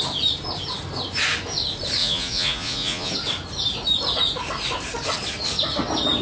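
Chickens calling: a steady run of high, falling peeps, several a second, with lower clucks in the second half. A cleaver working a fish fillet on a wooden chopping block adds a few short scrapes.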